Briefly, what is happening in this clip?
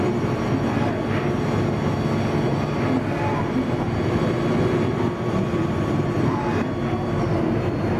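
A 1995 Traub TNC 65 CNC lathe running a machining cycle with coolant flooding the work.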